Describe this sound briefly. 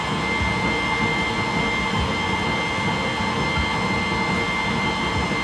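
Electric kitchen mixer running steadily, beating a carrot-cake batter of eggs, sugar and oil while flour is spooned in: an even motor whir with a high, steady whine.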